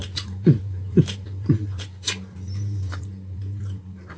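A man chewing food and making short, falling 'mm' sounds of enjoyment, about two a second, over wet mouth clicks. Then comes a longer low steady hum.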